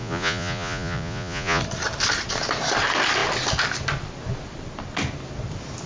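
Screwdriver clicking and scraping on screws in a hard plastic housing, with plastic parts ticking and rattling as it is taken apart. There is a busier stretch of scraping and rattling in the middle and a single sharp click near the end.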